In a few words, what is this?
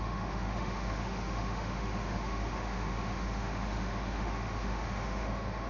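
crane engine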